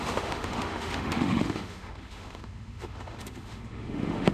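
Third-generation Toyota 4Runner's engine idling with a steady low rumble, with scattered sharp clicks and crunches over it and a louder clatter near the end.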